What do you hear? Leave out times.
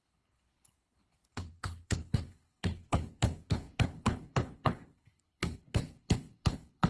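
Hammer tapping a wooden block down into place on a wooden box.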